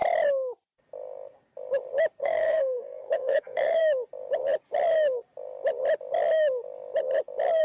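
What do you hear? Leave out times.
Doves cooing, a mixed recording of spotted dove, red collared dove and zebra dove calls: short falling coo notes in groups of two to four, with pauses between.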